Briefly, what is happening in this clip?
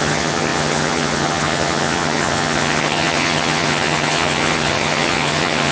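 Steady rush of river water tumbling over rocks in small rapids, an even hiss with no pauses.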